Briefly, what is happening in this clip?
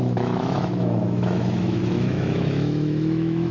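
Car engines running hard and revving up and down over and over as two old cars, a Buick and a Saturn, drive around a field and push against each other, with a few sharp knocks.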